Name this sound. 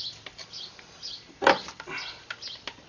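bird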